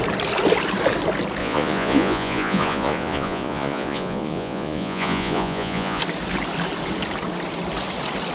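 Water sloshing and splashing as legs wade through a shallow, muddy stream, a steady uneven wash of water.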